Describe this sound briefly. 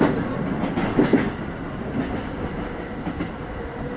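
JR West 223 series electric train running over jointed track and points.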